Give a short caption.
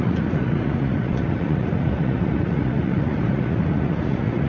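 Steady cabin noise of an airliner in cruise, the engine and airflow noise heard from inside the pressurized cabin, with a faint steady tone.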